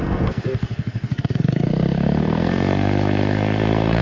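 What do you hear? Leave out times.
Honda Beat scooter's stock single-cylinder four-stroke engine running through an aftermarket 888 MTR racing exhaust.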